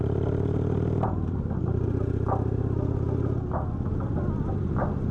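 Motorcycle engine running steadily at cruising speed.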